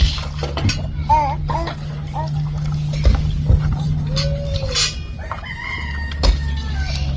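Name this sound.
rooster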